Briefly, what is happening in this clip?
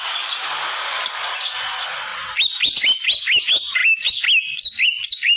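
Green leafbird (cucak ijo) singing loudly in long runs of rapid, evenly repeated sharp notes, the staccato 'ngentrok' style, broken by a few short pauses.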